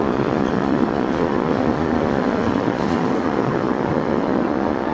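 Tatra T3 tram cars passing close by: the steady running noise of steel wheels on the rails and the running gear.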